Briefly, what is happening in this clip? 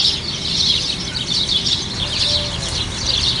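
Many small birds chirping rapidly and continuously over a steady low background rumble.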